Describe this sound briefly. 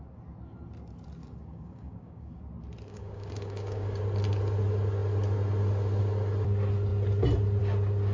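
A pot of water at a rolling boil, with a steady hum, as dry spaghetti is lowered in and stirred with tongs, giving a few light knocks against the pot.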